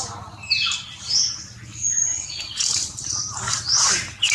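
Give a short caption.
Small birds chirping faintly: a busy run of short high chirps, quick falling notes and brief whistles.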